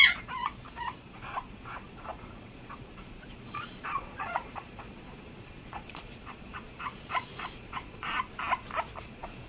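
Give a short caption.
Four-week-old bulldog puppy whimpering and whining in high, thin cries.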